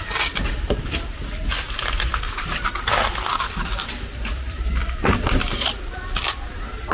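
Food-preparation handling sounds: scattered light clicks and rustling, with a few sharper knocks about five and six and a half seconds in.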